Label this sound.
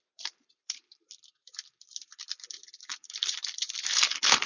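card packs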